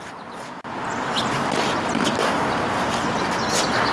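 Training longswords clashing: two sharp knocks of blade on blade about half a second apart, the second the loudest, followed by a lighter tap.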